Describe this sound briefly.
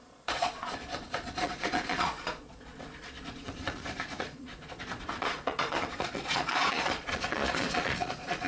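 Rubbing and scraping on wood, as dried glue squeeze-out is cleaned off a maple tabletop.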